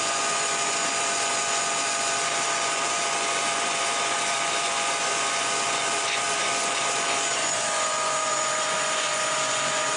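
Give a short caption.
Simoniz 1800 PSI electric pressure washer running, its motor whining steadily under the hiss of the water jet striking concrete.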